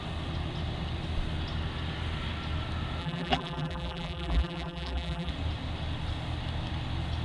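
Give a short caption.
Steady low machine hum, like an engine running.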